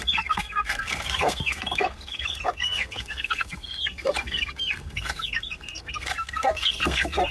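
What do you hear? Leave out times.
A group of game-fowl chicks peeping continuously in high, quick chirps, with many short clucks mixed in.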